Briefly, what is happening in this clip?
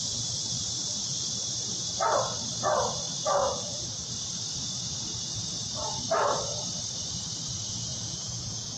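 A dog barking in short runs of one to three barks.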